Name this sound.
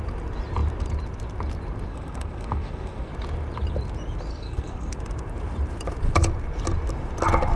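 wind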